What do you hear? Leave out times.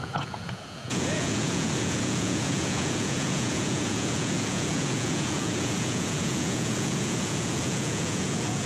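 Rushing water of a forest stream and waterfall, a steady hiss.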